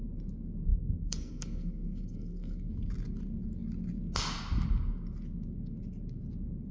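Plastic clicks from a wiper blade's arm adapter being worked by hand. A little past halfway it gives one loud, sharp snap with a short ring as it clips into place on the blade, followed by a few light ticks.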